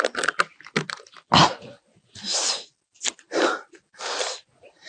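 A man sobbing quietly: short sniffs and catches of breath, roughly one a second.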